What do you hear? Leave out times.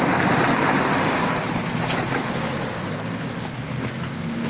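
Nissan 4x4 SUV crawling over rocks at low speed: its engine runs faintly under a steady crunching hiss of tyres grinding over gravel and boulders, with scattered sharp clicks of stones.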